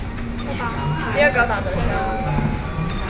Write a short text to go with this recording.
walking in the street, Convenience stores, Zoom H4n+ Soundman OKM II